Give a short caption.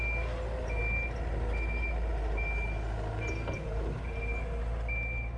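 Takeuchi TL150 compact track loader's diesel engine running steadily as the machine works the ground.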